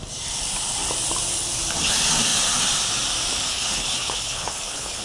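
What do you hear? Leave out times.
Tomato puree sizzling as it goes into hot oil and fried spiced onions in a stainless saucepan.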